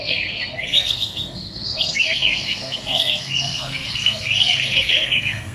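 Several caged red-whiskered bulbuls singing at once: a dense, unbroken chorus of overlapping high chirps and warbles, over a low murmur of voices.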